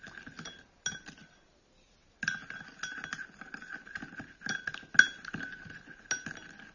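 Spoon clinking and scraping against the side of a bowl while stirring chilli powder into salt water. There is a short burst of stirring, a brief pause, then steady clinking that stops just before the end, with one sharper knock in the middle.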